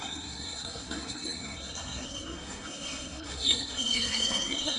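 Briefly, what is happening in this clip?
Freight train's covered hopper cars rolling slowly past in reverse, their steel wheels squealing against the rails in several steady high tones over a low rumble that grows louder as the cars come close.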